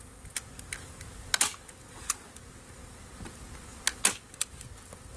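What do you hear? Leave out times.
A staple gun snapping staples, about a dozen sharp clicks at irregular intervals, some in quick pairs, fastening the wrap to a beehive. Honey bees buzz faintly in the background.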